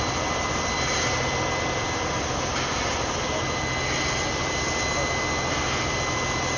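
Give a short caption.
Steady hissing roar from a standing steam locomotive and a running crane truck, with a high whistling tone held throughout and a low engine hum underneath.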